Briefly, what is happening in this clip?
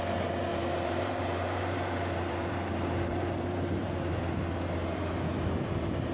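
Case 95XT skid steer's four-cylinder diesel engine running steadily while the machine is driven and its loader arms are worked.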